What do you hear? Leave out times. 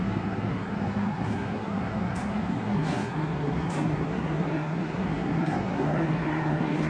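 A steady low machine hum, unchanging throughout, over a hazy background noise, with a few faint, sharp, high ticks here and there.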